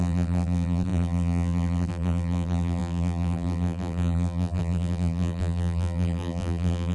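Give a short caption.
Harley-Davidson Softail Breakout's Milwaukee-Eight V-twin engine idling steadily.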